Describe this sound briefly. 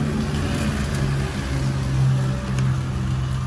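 A steady low engine hum.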